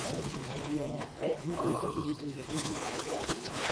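Indistinct conversation of several people talking at a distance, too faint to make out words, with a few light rustles or knocks.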